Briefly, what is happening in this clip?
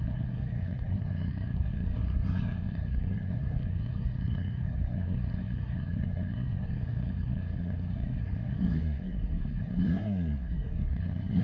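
Yamaha FZ-09's 847 cc inline-three engine running steadily under way at road speed.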